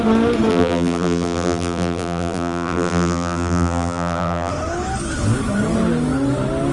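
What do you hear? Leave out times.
Car engine sound of more than one car, revving up and down in overlapping rising and falling notes, with tire squeal over it.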